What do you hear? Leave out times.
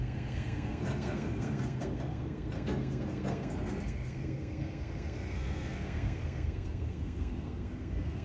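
Steady engine and road rumble heard from inside a moving vehicle, with a couple of brief knocks.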